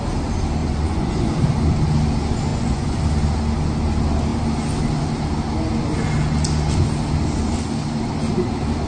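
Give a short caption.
A steady low machine drone: a hum on a few low pitches that swells and eases a little, with a few faint clicks over it.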